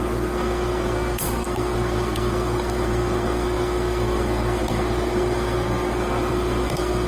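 A few small, sharp clicks and taps as hands and a screwdriver work the mounting screws of a plastic switch sub plate: one about one and a half seconds in, one about four and a half seconds in, and three close together near the end. Under them is a steady background hum with a faint constant whine.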